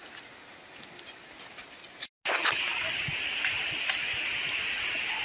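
Footsteps on a dry, leaf-littered dirt trail: faint at first, then, after a brief dropout about halfway through, louder over a steady high hiss, with a few short crunching steps.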